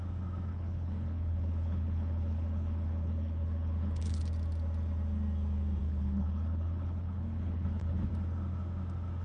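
A 6x6 wrecker's engine running steadily at idle with a deep low hum, powering the boom as the hook and chain are lowered into a trench. A short sharp noise comes about four seconds in.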